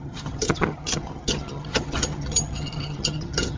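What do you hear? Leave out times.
Irregular metallic clicks and clinks of a socket and ratchet being handled around a seat belt anchor bolt, some with a short ringing.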